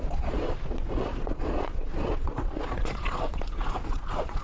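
Close-miked crunching and chewing of frozen passion-fruit ice, a rapid, uneven run of sharp cracks as the ice breaks between the teeth.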